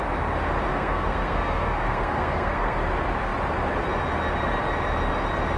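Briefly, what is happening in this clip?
Class 66 diesel locomotive running at low revs as it creeps slowly forward at the head of a rail head treatment train, with a diesel multiple unit idling alongside: a steady low rumble.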